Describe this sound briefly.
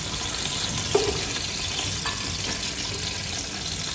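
Cut red onion and whole red chillies dropped into hot oil in a metal pot, sizzling.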